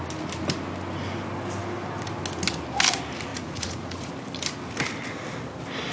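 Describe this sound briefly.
A long green sapling stick being bent and twisted by hand, giving scattered small cracks and creaks as its fibres strain without snapping.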